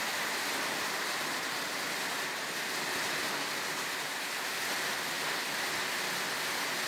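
Heavy rain pouring down, a loud, even hiss with no distinct hits.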